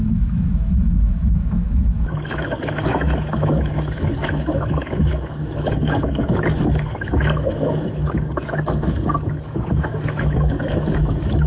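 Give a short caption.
Wind buffeting the microphone over water rushing past a Hobie sailing kayak under sail.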